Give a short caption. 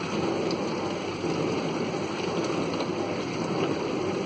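Siemens dishwasher running its wash cycle: a steady rush of water spraying inside the tub. It is running normally past the point where it used to stop with the E14 error, its flow-rate sensor newly replaced.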